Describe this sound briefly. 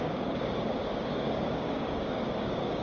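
Water rushing down a concrete dam spillway and churning into whitewater at its foot: a steady, even rushing noise.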